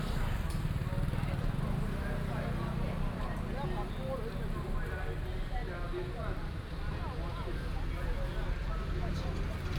Dongxing, Lunbei Township - Whistle sound
Matsu Pilgrimage Procession, Traffic sound, Firecrackers and fireworks, A lot of people, Directing traffic, Whistle sound
Yunlin County, Taiwan